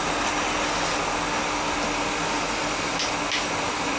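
Steady low hum and hiss of room background noise, with two faint short clicks a little past three seconds in.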